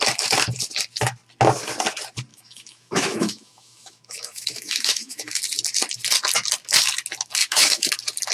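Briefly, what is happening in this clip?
Plastic wrapping on a trading-card box and pack being torn and crinkled open, in irregular bursts of rustling with short pauses and a few sharp clicks.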